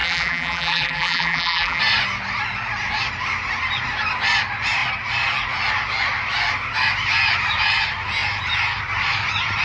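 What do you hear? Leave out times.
A large flock of birds calling together: a dense, continuous chatter of many overlapping calls.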